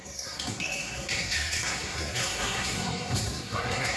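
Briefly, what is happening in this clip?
A basketball bouncing on a wooden court floor in a large sports hall during a game, mixed with the voices of players and spectators calling out.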